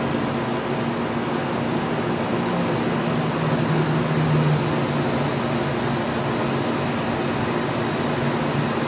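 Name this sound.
engine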